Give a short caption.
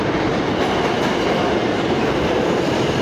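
New York City subway train moving past the platform: a steady, loud rumble of steel wheels on the rails.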